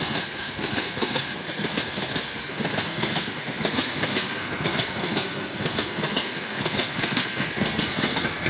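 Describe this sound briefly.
Heavy freight train of open gondola wagons rolling past at close range: a steady rumble with the wheels clattering over the rail joints in a rapid, continuous clickety-clack.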